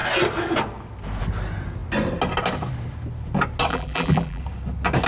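Handling noises as a throttle cable and its fittings are worked at the sheet-metal firewall under a truck's dash: faint rustling, then a scattered handful of small sharp clicks and taps in the second half.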